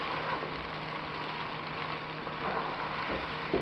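Chopped onion, peppers, tomato, scallion and thyme sizzling steadily as they sauté in vegetable and coconut oil in a wok, with a few light knocks of the spoon stirring in the second half.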